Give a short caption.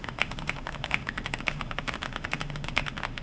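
Fast, continuous typing on a GMMK Pro mechanical keyboard built with a polycarbonate plate, Halu Halo switches and Cherry Taro keycaps: a dense run of keystroke clacks with a muted tone.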